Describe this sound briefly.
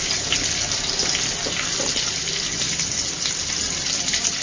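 Sliced onions, just added with cumin seeds to hot oil in a kadai, sizzling: a steady hiss with scattered small crackles.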